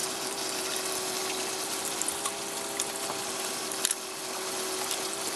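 Desert Fox spiral gold-panning wheel running: a steady electric hum from its motor and water pump, with water spraying and trickling over the wheel. A faint click about three and a half seconds in.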